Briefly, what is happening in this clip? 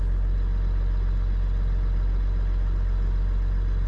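Case IH Steiger tractor's diesel engine idling steadily, heard from inside the cab as an even low hum.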